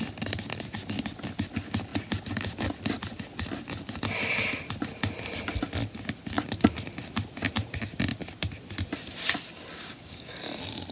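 A thumb rubbing quickly back and forth over the plastic shell of a small Hatchimals collectible egg, a faint, rapid scratching. The rubbing warms the heart mark until it turns pink, the sign that the egg is ready to crack open. The strokes die away about nine and a half seconds in.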